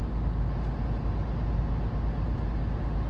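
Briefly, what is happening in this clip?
Semi truck's diesel engine running, heard from inside the cab as a steady low rumble.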